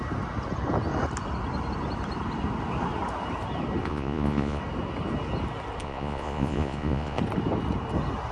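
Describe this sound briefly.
Outdoor ambience: wind buffeting a phone microphone over a low, uneven rumble.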